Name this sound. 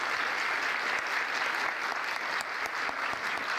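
applause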